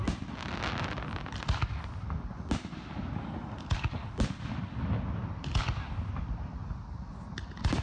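Aerial firework shells bursting, about eight sharp bangs at uneven intervals of roughly one to two seconds, two in quick succession near the end, over a steady low rumble.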